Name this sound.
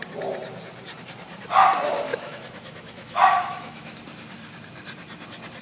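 dog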